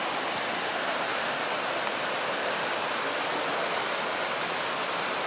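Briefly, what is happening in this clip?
Creek water rushing over rocky cascades and small falls: a steady, unbroken rush of white water.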